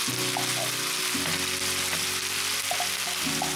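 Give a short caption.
Corned beef, potato cubes and onion frying in oil in a nonstick pan with a steady sizzle. A wooden spoon scrapes and taps as the corned beef is scooped from the can and stirred in.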